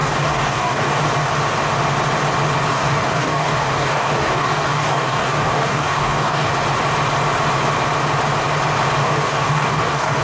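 KiHa 47 diesel railcar's engine idling steadily, a low, even exhaust drone.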